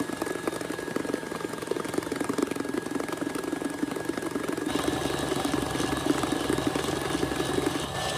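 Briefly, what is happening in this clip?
KitchenAid stand mixer running at speed.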